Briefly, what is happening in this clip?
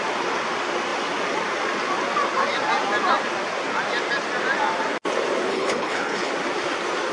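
Steady outdoor hiss with distant, indistinct voices of cricket players talking and calling, and a few faint clicks.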